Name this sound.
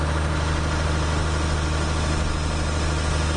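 tractor engine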